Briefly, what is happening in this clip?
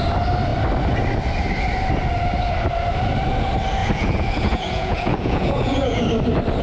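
Go-kart running on track, its motor giving a continuous whine that rises and falls in pitch with speed, over a steady low rumble.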